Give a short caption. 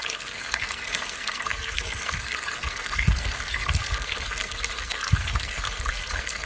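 A small, shallow stream trickling and splashing steadily over stones in a narrow rocky channel. A few brief low rumbles come through now and then.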